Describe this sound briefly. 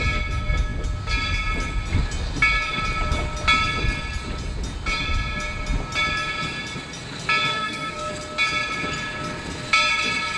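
A train running past.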